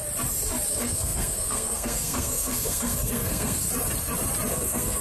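4-4-0 steam locomotive Detroit & Lima Northern No. 7 working a train, its exhaust chuffing in a steady rhythm of about three beats a second over a steady hiss of steam, growing louder as it approaches.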